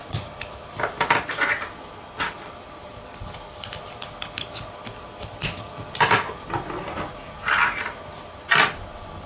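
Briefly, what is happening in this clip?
Plastic K'nex connectors and rods clicking and snapping as they are handled and fitted together by hand: a scattering of separate sharp clicks at irregular intervals, with softer scraping between.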